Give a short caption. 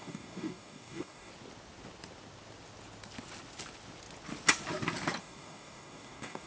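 Scattered rustles and light knocks of a dog walking over dry fallen leaves and of gear being handled on a groundsheet.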